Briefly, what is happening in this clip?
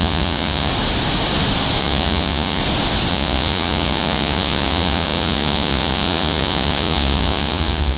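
Waterfall in spate: a heavy flow of muddy floodwater pouring over a wide rock ledge, a steady rushing noise without a break.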